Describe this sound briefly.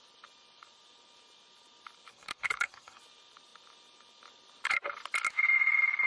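A cloth rubs over small metal parts of a watchmaker's lathe as the buffing compound is wiped off them. Scattered light clicks and knocks come from the parts being picked up and set down on the metal base plate.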